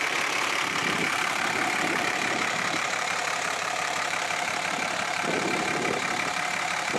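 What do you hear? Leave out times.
A 6.7-litre Cummins turbo diesel in a 2007 Dodge Ram 2500 pickup, idling steadily.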